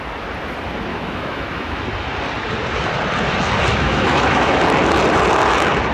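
Blue Angels F/A-18 Hornet jets flying low in a four-jet formation: a loud, even jet roar that builds steadily and is loudest from about three and a half seconds in.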